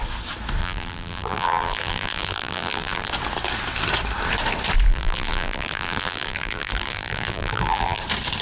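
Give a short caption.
Tape being pulled off the roll and pressed around the joint of a foil-covered duct pipe.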